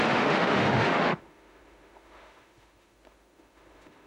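Rushing whitewater of river rapids, a loud steady hiss of churning water that cuts off abruptly about one and a half seconds in, leaving near silence.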